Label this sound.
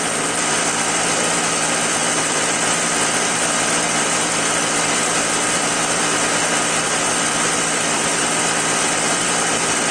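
motor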